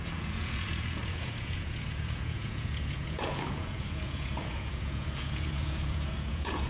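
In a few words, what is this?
tennis racket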